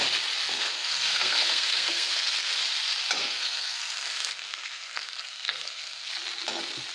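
Sliced okra sizzling in oil in a kadai, stirred with a metal spoon that scrapes and clicks against the pan now and then. The sizzle eases off about four and a half seconds in.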